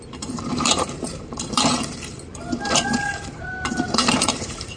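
Bangles jingling and clinking against each other and the stainless steel bowl as hands squeeze and knead sliced onions hard to draw out their juice, with a sharp clink about once a second.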